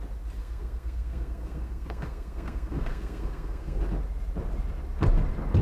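A steady low rumble, then near the end a loud thud as a thrown aikido partner lands on the wrestling mat in a breakfall at the finish of a kokyunage throw.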